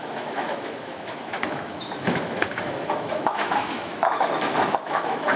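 Bowling centre noise: balls rolling down the lanes with a steady rumble, and pins clattering in a scatter of sharp knocks from several lanes.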